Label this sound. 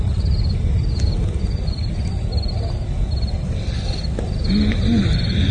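cricket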